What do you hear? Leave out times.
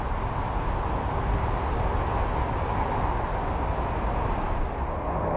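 Jet engines of a widebody twin-engine airliner at takeoff thrust as it climbs away, a loud steady deep rumble.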